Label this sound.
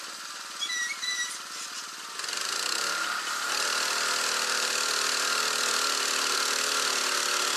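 band sawmill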